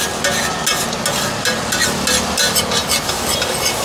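Metal spatula scraping and clinking on a large flat tava as vada pav masala of gravy and garlic chutney is stirred and spread, over a low frying sizzle. The spatula strikes come about two to three times a second.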